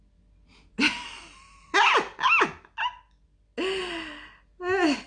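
A woman's voice in several short bursts: breathy exclamations and sighs with pitch gliding up and down, after about a second of quiet.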